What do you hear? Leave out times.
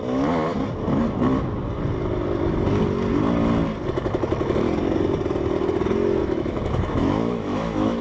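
Off-road dirt bike engine running hard on a trail, its pitch rising and falling continuously as the throttle is rolled on and off, with rough low rumble from the ride.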